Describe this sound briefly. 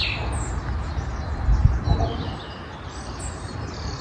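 Songbirds calling.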